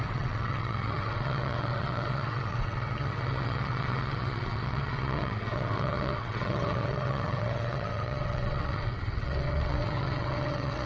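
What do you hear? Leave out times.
Four-wheeler ATV engines running steadily.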